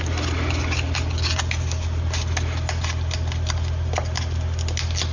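Irregular small clicks and ticks of hands handling cardstock and Stampin' Dimensionals foam adhesive pads, over a steady low electrical hum.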